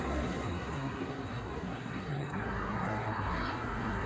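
A large coach passing close by: diesel engine rumble and road noise, with a crowd chattering at the roadside.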